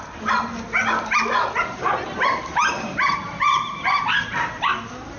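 A small dog yapping in quick high-pitched barks, about three a second, the excited barking of a terrier chasing a lure.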